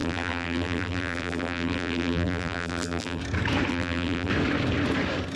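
A mountain bike riding fast down a dry dirt trail: steady tyre and wind noise on the camera microphone, with a few sharp clicks and rattles from the bike over rough ground. The noise eases briefly near the end.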